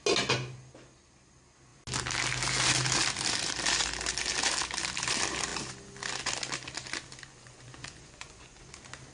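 A glass pot lid knocks once as it is lifted off, then a plastic instant-noodle packet crinkles loudly for about five seconds as the noodle blocks are shaken out of it into boiling water, fading near the end.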